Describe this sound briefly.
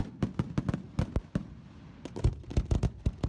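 Professional display fireworks shells fired from ground mortars at close range: rapid launch thumps and shell bursts with crackling, nearly without a break.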